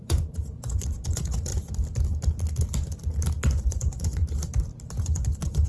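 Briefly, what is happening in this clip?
Logitech MX Keys wireless keyboard being typed on: a rapid, continuous patter of soft clicks from its low-travel chiclet keys.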